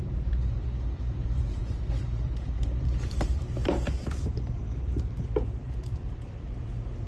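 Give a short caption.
Steady low rumble of storm wind and rain heard from indoors through a window.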